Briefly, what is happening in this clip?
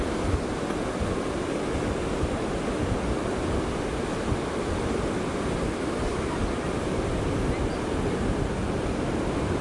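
Steady sea surf washing on a beach, with wind rumbling on the microphone.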